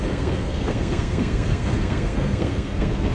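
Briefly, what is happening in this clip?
Freight train of open-top coal hopper cars rolling past, steel wheels running steadily on the rails with a low, even noise.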